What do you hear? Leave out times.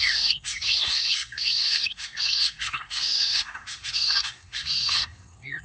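Many small songbirds chirping, trilling and chattering over one another in a dense, noisy chorus with fast rasping notes. This is a 'pikat' bird-lure recording, a busy small-bird call mix played to draw wild birds in.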